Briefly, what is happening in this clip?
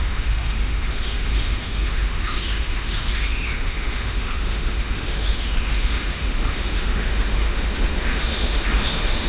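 Many small birds calling at once in a tree: a busy stream of short, high, falling chirps and twitters.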